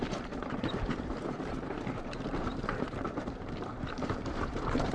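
Mountain e-bike ridden uphill over a rocky path: tyres and frame knocking and clattering on stones, with many irregular sharp knocks.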